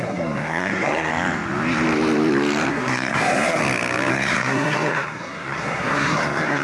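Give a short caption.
Several motocross motorcycle engines revving hard, several at once, their pitch rising and falling and overlapping as the bikes accelerate out of a corner and pass by.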